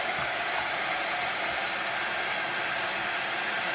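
Heat embossing tool (craft heat gun) running steadily: a loud, even rush of blown air with a steady high whine from the fan motor.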